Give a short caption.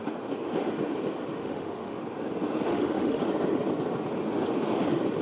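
R46 subway train running along the platform.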